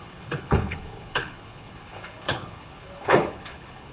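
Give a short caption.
Metal clicks and knocks from a four-jaw lathe chuck being turned by hand and the part in its jaws being adjusted to run true, about six in all.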